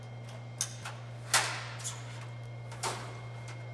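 X-ray table's cassette tray being slid out and the cassette lifted from it: a few sharp clicks and knocks, the loudest about one and a half seconds in, over a steady low hum.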